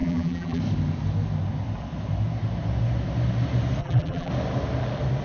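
Race car engines running together on the track, a steady low engine drone without revving up or down.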